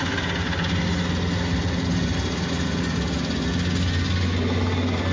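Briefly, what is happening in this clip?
Light helicopter's engine and rotors running in a steady low drone as it hovers over the arena.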